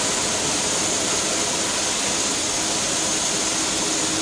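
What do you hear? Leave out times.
Standing class 52 steam locomotive hissing steadily, a constant rush of escaping steam with a faint hum underneath.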